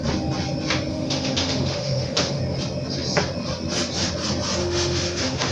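Paintbrush scrubbing white paint onto dry twigs in short scratchy strokes, with a couple of light clicks. A steady low hum runs underneath.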